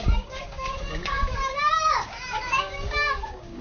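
Children's voices chattering and calling out, with one high call that swoops down in pitch about halfway through. A low thump sounds just after the start.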